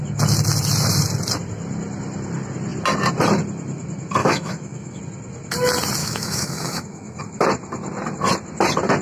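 Stick (MMA) arc welding with an inverter welder: two short bursts of arc crackle, about half a second in and again around five and a half seconds in, with sharp metal clicks and knocks between them as the steel pieces are handled on the bench.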